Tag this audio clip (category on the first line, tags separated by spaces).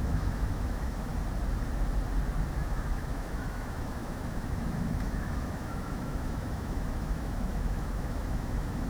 Soundscapes > Nature
alice-holt-forest field-recording raspberry-pi sound-installation